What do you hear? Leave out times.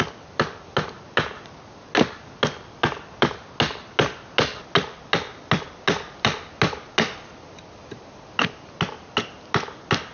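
Small axe chopping a hardwood blank held upright against a log.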